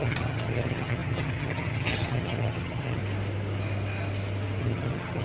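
Supermarket background: a steady low hum with indistinct voices in the background and a few faint clicks.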